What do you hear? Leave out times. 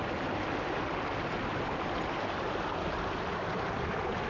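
Shallow river water rushing and splashing over stones in a steady wash.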